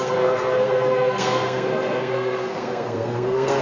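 Formula One car engine running steadily in the pit garage, its pitch rising near the end, with a couple of sharp bangs on top.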